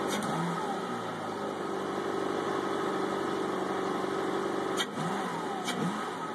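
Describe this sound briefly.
Mercruiser 888's Ford 5.0 V8, newly converted to EEC-IV fuel injection, idling on its first run, with a few short blips of throttle worked by hand, the revs rising and dropping back each time.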